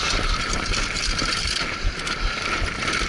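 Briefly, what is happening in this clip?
Mountain bike rolling fast down a dry dirt singletrack: tyres crunching over dirt and stones, with constant irregular rattling and clattering from the bike over the bumps.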